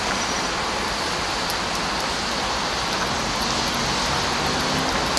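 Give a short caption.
Steady outdoor background hiss, with scattered faint small clicks.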